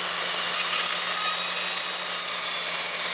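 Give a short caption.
Wood-Mizer LT35 portable bandsaw mill running and sawing a large white oak log, in cut-together stretches: a steady mechanical sound.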